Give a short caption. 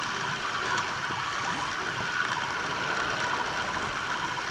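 Steady rush and gurgle of water against a fishing kayak's hull as a hooked fish runs with the line.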